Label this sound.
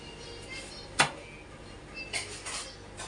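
roti cooking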